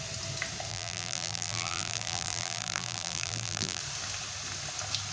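Sliced onions sizzling in hot oil in a kadhai as they fry for a tadka: a steady, even hiss with scattered small pops.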